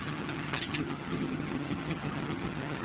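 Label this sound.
car engine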